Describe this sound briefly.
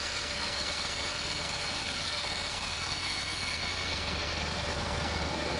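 Sawmill band saw and its drive running steadily, a constant hum with a steady whine.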